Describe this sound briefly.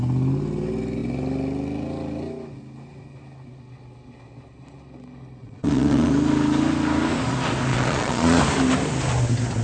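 A Land Rover 101 Forward Control's engine revs up as the truck pulls away, climbing in pitch and fading into the distance.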